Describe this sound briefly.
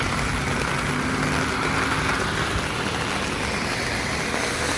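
Steady rain, with cars passing on the wet road.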